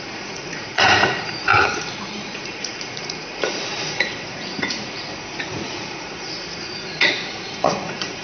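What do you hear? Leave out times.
Hand eating from crockery at close range: scattered sharp clicks and clinks of plates and bowls along with chewing mouth sounds.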